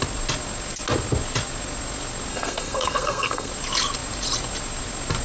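Small clicks and taps of plastic quartz clock-movement parts and small tools being handled and set down on a wooden desk, with a short scrape about three seconds in.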